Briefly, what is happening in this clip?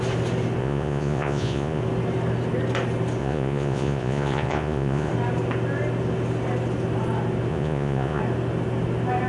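Classroom room tone: a steady low hum with faint voices murmuring in the background and a few soft knocks.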